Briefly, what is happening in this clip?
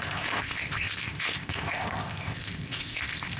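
Hands rubbing an oily cleanser over a made-up face close to the microphone: a run of wet, sticky squishes and small clicks of slick skin as stage greasepaint is worked loose, over a steady low hum.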